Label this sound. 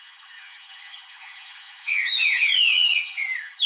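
songbird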